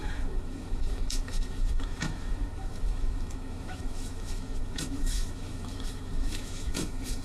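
Trading cards being flipped one by one through a stack in the hand, each card giving a sharp click as it snaps off the pile: about five clicks, a second or two apart, over a low steady hum.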